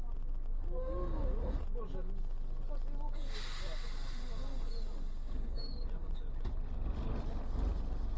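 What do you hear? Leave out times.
Loud, steady engine and road rumble of a vehicle on the move.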